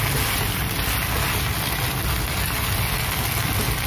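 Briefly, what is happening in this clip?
Oats upma sizzling steadily in a nonstick pan on the stove while a wooden spatula stirs it.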